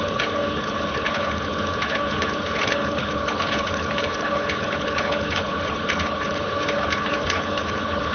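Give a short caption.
Small electric flat-die biomass pellet mill running steadily while pressing out pellets: an even mechanical hum with a steady high tone and a continuous rapid clicking rattle.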